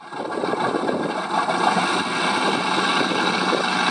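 Benedini sound module in an RC scale Stinson Reliant SR-9 model playing a simulated radial engine idling through the model's onboard speaker. It comes in sharply about a quarter-second in and runs steadily, growing slightly louder.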